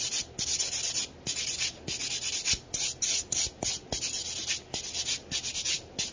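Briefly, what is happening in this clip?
Sponge nail buffer rubbed back and forth over a fingernail, a dry high hiss of sanding: buffing the nail down to show up the gel left after a drill removal.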